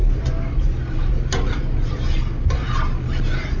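A few light clicks and knocks of kitchen utensils, about one a second, over a steady low hum.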